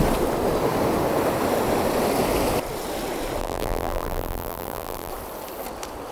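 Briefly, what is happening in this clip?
Sea waves washing and breaking against shore rocks, with wind on the microphone.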